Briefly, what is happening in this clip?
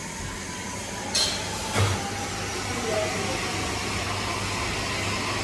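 Café room noise: a steady hiss and hum.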